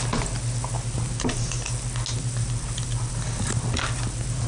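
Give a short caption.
Plastic Lego bricks clicking as pieces are handled and pressed together: a string of small, scattered clicks over a low steady hum.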